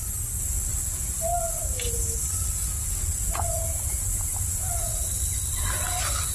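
A domestic cat meowing several times, in short calls with one longer meow falling in pitch about one and a half seconds in.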